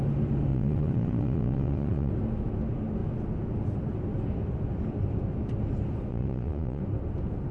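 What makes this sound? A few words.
car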